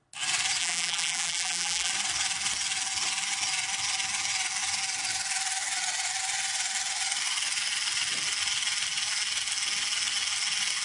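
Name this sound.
toy motor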